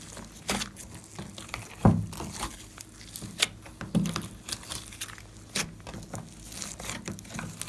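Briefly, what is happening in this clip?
Glossy slime being kneaded and squeezed by hand, with many sharp sticky pops and clicks as trapped air bursts and the slime pulls off the fingers.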